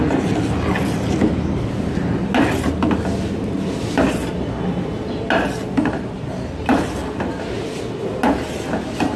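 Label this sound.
pot stirring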